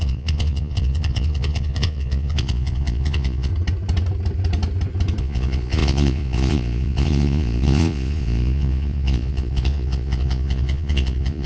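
Carbureted Harley-Davidson Sportster 1200 V-twin running through Cycle Shack slip-on mufflers with drilled-out baffles, a deep, low lumpy idle, with a brief rise and fall in revs around the middle. The engine is not fully warmed up, so it idles a little quick.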